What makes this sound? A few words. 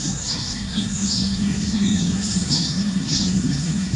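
bird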